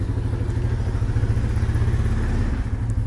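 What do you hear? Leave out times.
Honda Foreman 450 ATV's single-cylinder four-stroke engine running steadily at low revs, with an even pulsing beat.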